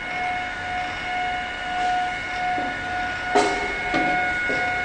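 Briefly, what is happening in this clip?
CNC router's stepper-motor axis drives giving a steady multi-tone whine as the machine travels to its home reference position.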